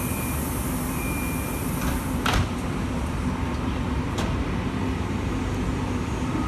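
Sliding door of an SBB RABDe 500 tilting train closing: a high hiss ends in a sharp thud about two seconds in, followed by a lighter click, over the steady low rumble of the standing train. Near the end a faint whine sets in as the train gets ready to pull away.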